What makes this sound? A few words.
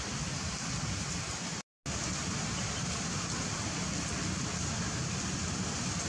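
ambient noise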